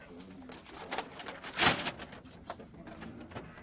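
Rustling and handling noises as shoes and clothes are taken off, with one louder thump about two seconds in.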